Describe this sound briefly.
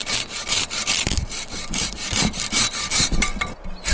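Curved-blade pruning saw cutting through a birch branch in quick, even back-and-forth strokes.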